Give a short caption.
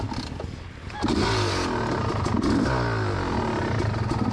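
Dirt bike engine ticking over.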